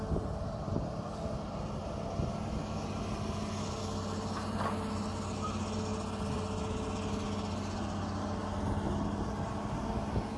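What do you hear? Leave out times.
Hitachi hydraulic excavator's diesel engine running steadily while the machine digs and lifts wet mud.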